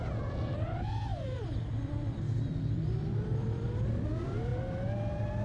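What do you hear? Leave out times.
The brushless motors and propellers of an iFlight Nazgul 5 FPV quadcopter whining, their pitch rising and falling with the throttle.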